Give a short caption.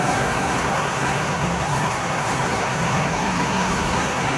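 John Deere 500C backhoe's engine running steadily while the backhoe boom and bucket are worked hydraulically.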